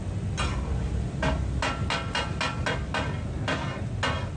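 Metal spatulas clanging on a large tawa griddle as fish katakat is chopped and tossed: about ten ringing metallic strikes, coming fastest, about four a second, a couple of seconds in.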